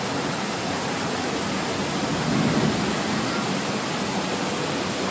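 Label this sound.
stream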